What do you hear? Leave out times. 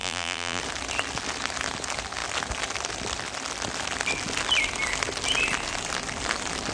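Steady rain falling, with many separate drop hits, and a few short bird chirps now and then.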